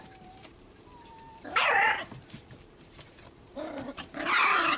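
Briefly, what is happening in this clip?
Puppies barking at a cat in sharp, high yaps, with thin wavering whines in between.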